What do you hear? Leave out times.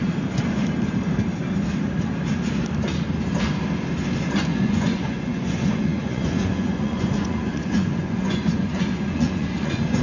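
Empty freight flatcars rolling past close by: a steady rumble with continual clicking and clattering of the wheels on the rails.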